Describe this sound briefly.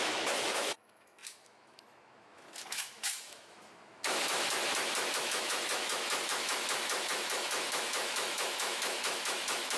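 AK-pattern rifle fired fully automatic.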